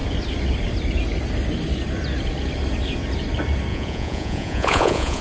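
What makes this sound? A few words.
fish splash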